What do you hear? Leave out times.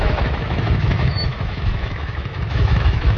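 Small engines of two-wheel walking tractors running steadily while hitched to trailers loaded with sedge.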